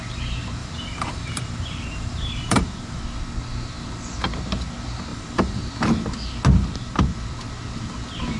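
Sharp plastic clicks and taps from fitting an LED bulb into a pickup truck's dome light: about half a dozen, spread out, the loudest about two-thirds of the way through, over a steady low hum.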